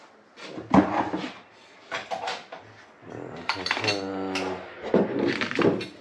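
Kitchen handling sounds while instant coffee is made: a metal spoon and a glass coffee jar clinking and knocking against a ceramic mug, with the sharpest knock about half a second in and a brief droning tone a little past the middle.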